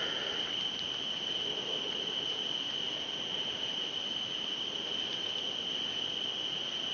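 Night insect chorus: a steady high-pitched cricket trill, with a fainter, higher hiss that swells and fades every few seconds.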